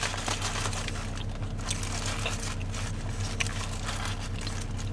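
A food wrapper crinkling and rustling in many small crackles as it is handled and opened, over a steady low hum.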